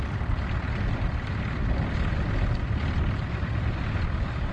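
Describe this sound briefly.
Vintage Fordson tractor's four-cylinder engine running steadily, mixed with other tractor engines alongside.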